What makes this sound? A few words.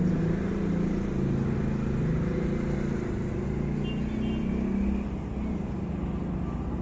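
vehicle engine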